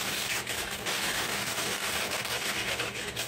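Plastic inner bag of a boxed cake mix crinkling and rustling as the dry mix is shaken out of it into a bowl; the rustling stops suddenly near the end.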